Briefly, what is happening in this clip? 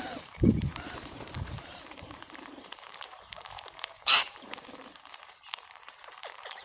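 A flock of rose-ringed parakeets feeding on scattered grain: a steady patter of small clicks from beaks working the seed.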